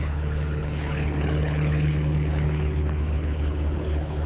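A propeller aircraft engine running at a steady speed: a deep, even drone.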